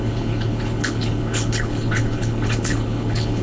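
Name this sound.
slurping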